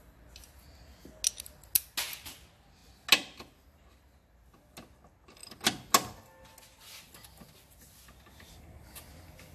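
Metal socket tools and extension bars clinking and knocking against engine parts: a few sharp metallic knocks, the loudest about three and five and a half seconds in.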